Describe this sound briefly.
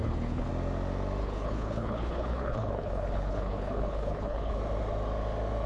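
BMW GS adventure motorcycle engine running on the move, its revs rising and falling through the ride.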